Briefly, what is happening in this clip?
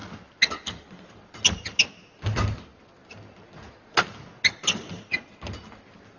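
Badminton rally.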